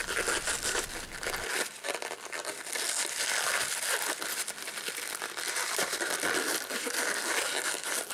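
A rubber balloon stuffed with crumbled expanded polystyrene (icopor) is worked and knotted in the fingers: a dense run of small irregular clicks and rustles from the rubber and the foam bits inside.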